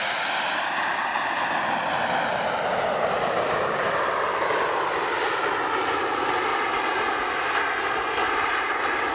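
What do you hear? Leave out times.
Four JetsMunt M166 model turbine jet engines of a giant RC Airbus A380 running in flight: a high-pitched whine over a rushing jet noise. The sound grows louder as the model comes toward and past.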